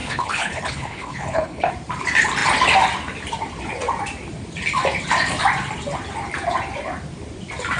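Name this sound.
bath water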